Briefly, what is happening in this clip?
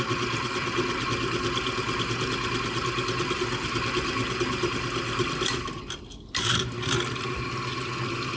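Watch-cleaning machine running, its small motor humming steadily while the basket of watch parts spins in the cleaning solution with a light liquid swish.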